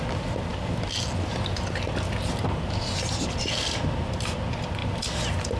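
Cane Corso mother licking and mouthing a newborn puppy: wet licks, small clicks and brief hissing snuffles, with towels rustling under her.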